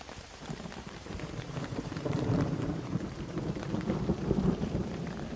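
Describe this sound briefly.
Steady rain, with drops striking the tarp overhead.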